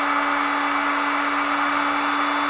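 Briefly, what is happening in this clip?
Electric heat gun running steadily, its fan motor humming at a constant pitch over a strong rush of blown air.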